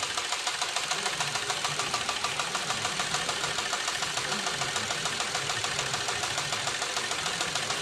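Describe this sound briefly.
Cowboy 3200 heavy-duty triple-feed cylinder-arm sewing machine running steadily, stitching thick polyester webbing with a rapid, even mechanical clatter.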